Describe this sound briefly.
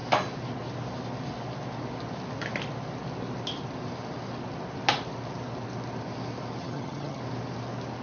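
Apple slices simmering in a brandy reduction sauce in a frying pan: a steady bubbling sizzle as the sauce reduces, with four sharp pops from bursting bubbles spread through it.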